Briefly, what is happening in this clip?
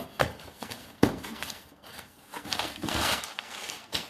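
A cardboard shipping box being opened by hand.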